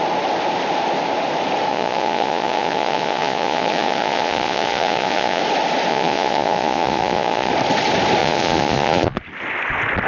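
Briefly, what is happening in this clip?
Steady rush of water through river rapids over rocks.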